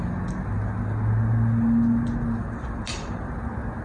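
Light clicks and taps of paper cards and clip embellishments being handled and pressed onto a tabletop, with one sharp click about three seconds in. Under them, a low drone swells and fades over about two seconds.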